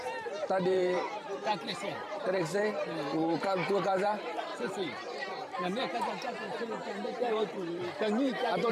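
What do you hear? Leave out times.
Several people talking at once in overlapping conversation, men's voices, with no other sound standing out.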